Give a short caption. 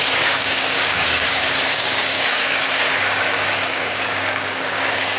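Kwetiau (flat rice noodles) with vegetables sizzling steadily in a hot wok while being stirred and turned with a spatula.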